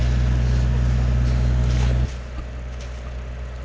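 An engine running steadily with a low hum, which cuts off suddenly about two seconds in, leaving a quieter low hum.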